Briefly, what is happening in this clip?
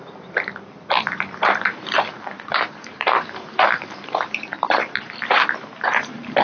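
Footsteps crunching on a gravel path.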